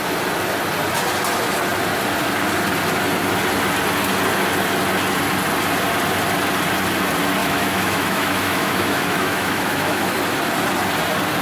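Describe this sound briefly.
Cereal-ring puffing extrusion line machinery running steadily: an even mechanical noise with a steady hum underneath, unbroken throughout.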